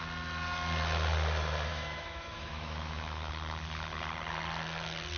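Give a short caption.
SAB Goblin 570 Sports electric RC helicopter flying aerobatics: a steady rotor buzz with an electric-motor whine whose pitch rises and falls, swelling louder several times as it passes close.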